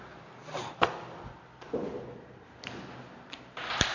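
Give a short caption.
Handling and movement noise: a few sharp knocks and clicks with soft rustling.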